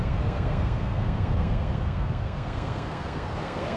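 Wind blowing across the microphone on an open shore. About halfway through, surf takes over: waves breaking and washing up on a sandy beach.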